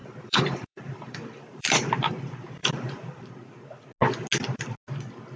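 Scattered sharp cracks and clicks of seafood being shelled and eaten by hand, about six in all, the loudest about one and a half seconds in and again about four seconds in.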